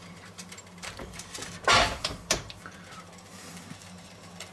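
The hinged lid of an OptiGrill contact grill being shut: one loud clunk about two seconds in, then a couple of lighter clicks.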